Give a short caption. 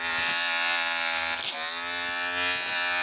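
Electric hair clipper buzzing steadily as it cuts hair.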